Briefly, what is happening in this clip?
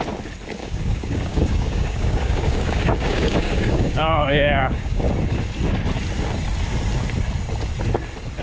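Mountain bike rolling fast down a rocky dirt trail.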